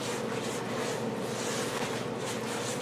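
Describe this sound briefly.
A spoon stirring thick banana bread batter in a mixing bowl: quiet scraping and squishing, with a couple of faint knocks against the bowl.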